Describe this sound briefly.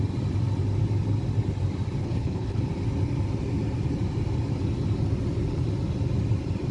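Ferrari 488 Spider's twin-turbo V8 running at low revs in first gear while the car is driven slowly, heard from inside the cabin.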